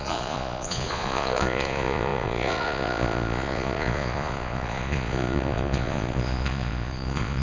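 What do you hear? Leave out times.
Indoor basketball game in a large, echoing gym: a ball bouncing on the hardwood floor, with footsteps and players' indistinct voices.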